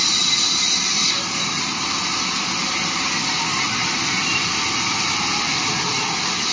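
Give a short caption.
Vertical band saw running and ripping a wooden slab lengthwise: a loud, steady hiss of the blade through the wood.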